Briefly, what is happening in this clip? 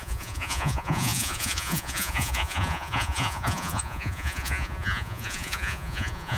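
A young beagle dog panting while it chews and worries a sponge-headed glass-cleaning brush, with many scattered crackles and clicks of its teeth on the brush and paws shifting on gravel.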